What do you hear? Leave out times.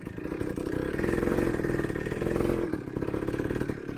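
Enduro motorcycle engine running with the throttle rising and falling, along with repeated clatter and knocks from the bike working over rough ground.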